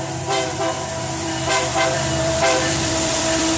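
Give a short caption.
Union Pacific diesel freight locomotives passing close at the head of a long double-stack intermodal train, getting louder as they come alongside. The air horn sounds a steady chord through most of it, over diesel engine noise and a run of wheel knocks on the rail.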